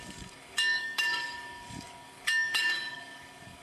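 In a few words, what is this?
crossing bell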